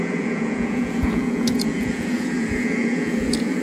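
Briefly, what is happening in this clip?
White noise machine switched on: a short click.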